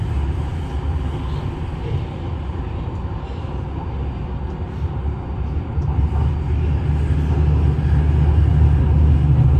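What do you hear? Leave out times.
Incheon Subway train running, heard from inside the carriage.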